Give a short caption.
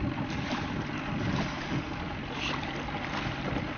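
Water splashing as a hooked paddlefish thrashes at the surface beside the boat, with wind rumbling on the microphone.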